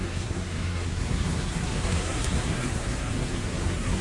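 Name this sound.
wind noise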